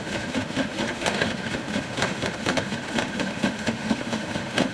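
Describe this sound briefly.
washMATIC toy washing machine running, its small motor turning the plastic drum in a fast, even rhythm, with a toy phone tumbling and knocking against the drum, which it scratches.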